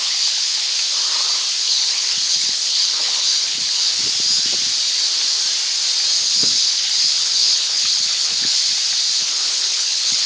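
Steady high-pitched shrill of summer cicadas in the bankside trees, wavering slightly, with a few faint soft knocks.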